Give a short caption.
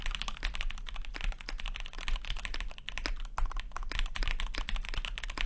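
Steady typing on a KBD75 v3.1 custom mechanical keyboard with lubed Gateron X R2 switches, a polycarbonate plate and PBT keycaps.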